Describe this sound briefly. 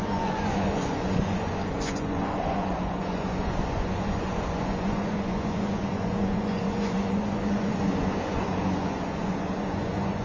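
Demolition site noise: a steady drone of heavy demolition machinery, with a wavering engine note, blended with city road traffic. A few sharp knocks of falling debris sound through it.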